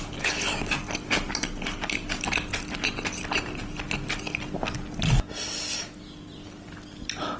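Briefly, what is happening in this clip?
A person eating close to the microphone: biting and chewing.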